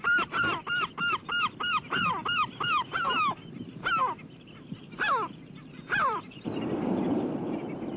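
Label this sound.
gull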